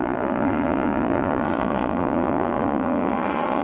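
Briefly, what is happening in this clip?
F-35 fighter jet in a display pass with its afterburner lit, its engine making loud, continuous jet noise.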